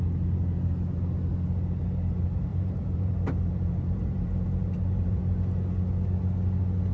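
Vehicle driving at a steady speed: an even, low engine and road rumble.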